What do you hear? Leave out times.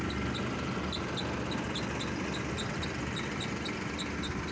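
Alexander Dennis Enviro400 bus engine idling.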